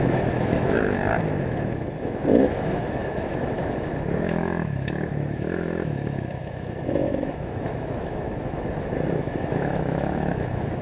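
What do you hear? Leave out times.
Dirt bike engine running while being ridden along a rough trail, the revs rising and falling as the rider works the throttle.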